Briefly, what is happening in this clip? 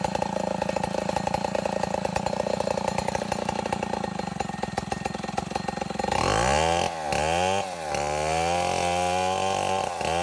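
Stihl chainsaw cutting a log.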